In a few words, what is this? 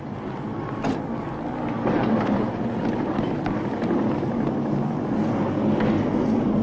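vehicle engine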